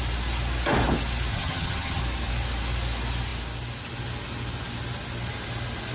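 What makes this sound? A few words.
frying pan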